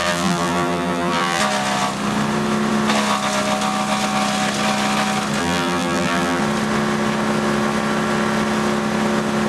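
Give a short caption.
Zakandra drum wood chipper's Vanguard petrol engine rising to a steady high running speed.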